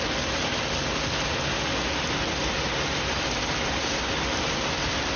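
Food sizzling steadily in a hot cast iron pan, an even hiss with a low hum underneath.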